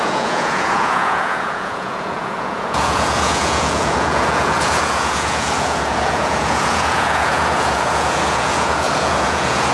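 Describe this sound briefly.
Diesel locomotive engine running steadily as the freight train moves along the track.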